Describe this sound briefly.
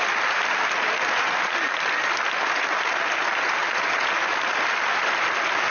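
Large concert-hall audience applauding, a steady dense clapping that holds at one level throughout.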